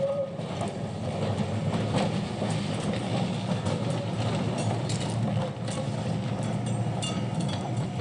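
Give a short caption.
Vintage electric tram running slowly along the track, with a steady low motor hum and wheels clicking over the rail joints and points.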